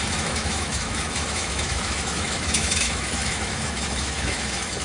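Schwinn air-resistance exercise bike's fan wheel whirring steadily as it is pedalled, a continuous rushing of air from the spinning blades.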